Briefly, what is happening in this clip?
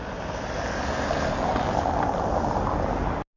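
Road traffic noise from a vehicle that grows steadily louder as it approaches.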